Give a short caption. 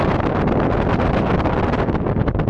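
Strong wind buffeting the microphone: a loud, steady rush with rapid irregular crackling gusts.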